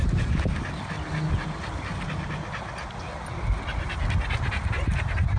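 A dog panting close by, the breaths clearest in the second half, over a low rumble.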